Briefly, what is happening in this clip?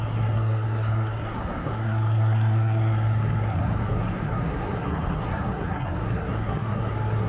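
Steady low outdoor rumble.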